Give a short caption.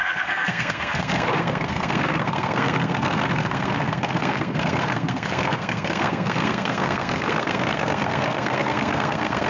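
Supercharged Chevy 468 big-block racing engine running on methanol with a 6-71 blower, on its first start after a full winter rebuild.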